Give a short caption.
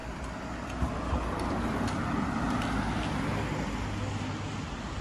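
A car driving past close by.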